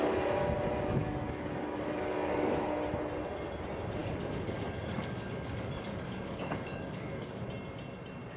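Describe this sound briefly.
Amtrak passenger train approaching with a rumble.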